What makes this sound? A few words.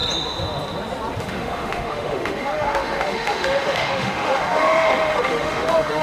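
whistle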